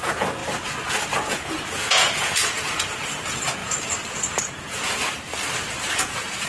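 Soft, scattered clicks and taps, with two sharper clicks about two seconds in, from a wet dog on a metal chain moving about on a tiled floor during its bath.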